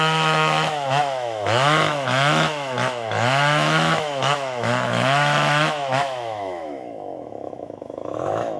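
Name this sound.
chainsaw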